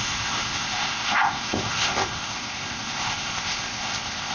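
Chopped spinach sizzling steadily in a frying pan as it cooks down, stirred with a wooden spatula, with one sharper scrape of the spatula about one and a half seconds in.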